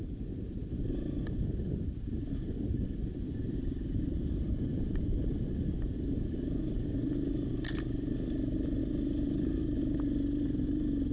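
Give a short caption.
Dirt bike engine idling steadily.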